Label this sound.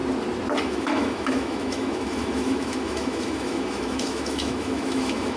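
spatula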